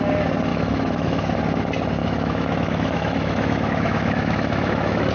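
UH-60 Black Hawk helicopter approaching to land, its rotor beating with a rapid, even chop and holding steady in level.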